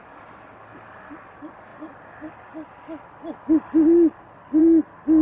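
Great horned owl hooting: a run of about seven short, soft, low notes that grow steadily louder, then four loud hoots near the end, the second one the longest.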